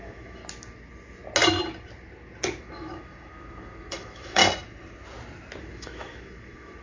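Brass .223 cartridge cases dropping one at a time out of a small motor-driven annealer, each with a sharp metallic clink. Four clinks come about a second apart, the last after a longer gap, with a few fainter ticks between them.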